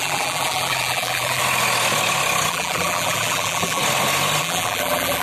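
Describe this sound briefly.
Eicher tractor's diesel engine running, its pitch rising and falling several times as it is revved and eased back.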